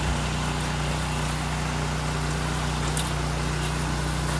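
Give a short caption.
Rear-tine rototiller's small gasoline engine running steadily under load while it tills sand into clay soil.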